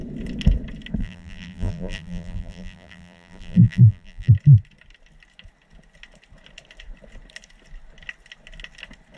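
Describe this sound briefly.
Underwater ambience at the sea bottom.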